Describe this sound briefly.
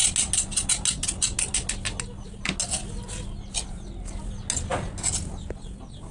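Kitchen handling sounds of a salad being put together on a stone mortar: a spoon and containers clicking and knocking.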